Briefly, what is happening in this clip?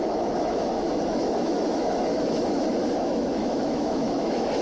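Passenger train coaches running at speed, heard from a carriage window: a steady rumble of steel wheels on the rails.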